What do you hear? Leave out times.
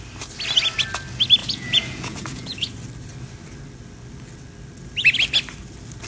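Ducklings peeping: short, high chirps in quick runs of several at a time.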